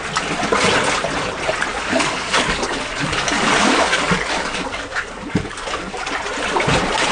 Nallikarin majakka, Oulu, Finland - Waves hitting the breakwater
Waves hitting the breakwater and going through a hole under the rocks at Nallikari beach. Recorded with Zoom H5 with default X/Y capsule. Wind rumble removed in post.
7 May 2020, ~22:00